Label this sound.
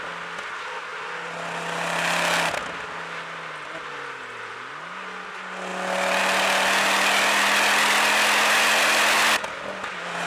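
car engine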